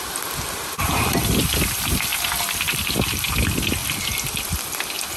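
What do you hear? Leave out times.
Gram-flour pakoras deep-frying in hot oil in an iron karahi: a steady sizzle with fine crackling.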